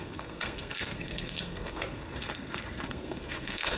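Small cardboard gift box being handled and opened: a few short rustles and scrapes of the packaging, the loudest near the end.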